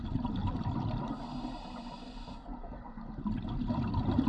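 Rushing, bubbling water, with a hiss that comes in about a second in and again near the end.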